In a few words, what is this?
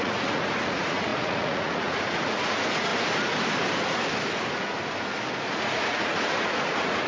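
ocean surf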